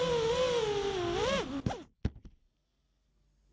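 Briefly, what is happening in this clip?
FPV racing quadcopter's motors and propellers whining, heard through its onboard camera, the pitch rising and falling constantly with the throttle.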